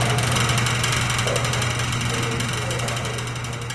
Bench, Seattle, WA, USA - Out of Control Bench Rattle
Crazy bench freak out, clacking and rattling in a room full of passengers aboard the Bremerton Ferry, Seattle, WA. Everyone was transfixed on the bench, almost no talking.
Sony PCM-D50
13 August 2013